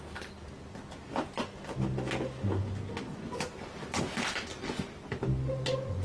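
Knife blade scraping and picking at tough plastic packing tape on a cardboard box: irregular short scratches and taps.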